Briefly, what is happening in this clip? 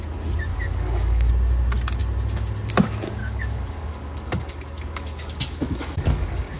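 Irregular light clicks and taps from a chicken pecking at feed on the bottom of a plastic tub.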